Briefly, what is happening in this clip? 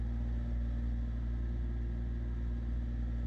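Cessna TU-206D's turbocharged six-cylinder piston engine and propeller droning steadily in level cruise flight, with a low, even hum that does not change.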